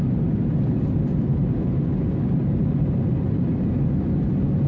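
Steady low rumble of an Airbus A321 in flight, its jet engines and airflow heard from inside the passenger cabin, with a faint steady hum running through it.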